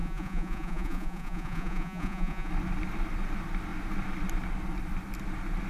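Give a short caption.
Steady wind rush and road rumble from a bicycle rolling along an asphalt road, picked up by a handlebar-mounted camera's microphone.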